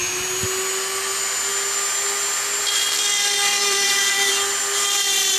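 Handheld rotary tool with a small carbide burr running at a steady high whine while grinding away an arch of aluminium wing skin. About three seconds in the cutting turns harsher and louder as the bit bites into the metal.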